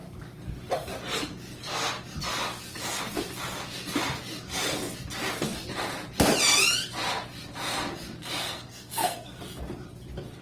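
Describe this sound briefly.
Latex balloons popped with toothpicks.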